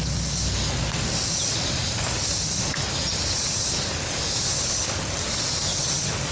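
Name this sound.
insects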